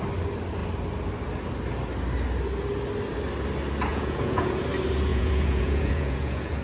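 Cars driving past on a city street, a steady engine and tyre rumble that swells about five seconds in as a car passes close.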